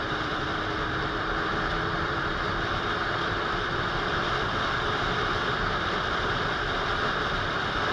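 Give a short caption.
Motorcycle under way, heard from the bike itself: loud wind rush over the camera microphone with the engine note underneath.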